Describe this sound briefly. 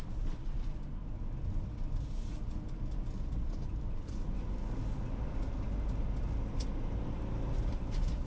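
Steady low rumble of a car driving on an asphalt road: tyre and engine noise heard from inside the moving car.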